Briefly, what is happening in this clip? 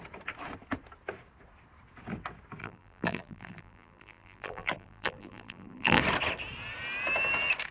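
Cordless power tool driving a 13 mm socket to undo the battery tray bolts. It runs in three short bursts, its motor whine rising in pitch each time, with clicks and rattles of hands on plastic connectors and tools in between.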